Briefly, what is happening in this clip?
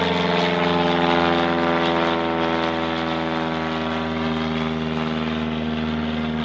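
Cub bush plane's piston engine and propeller droning as it flies past.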